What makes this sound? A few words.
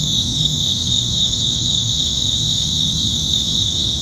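insects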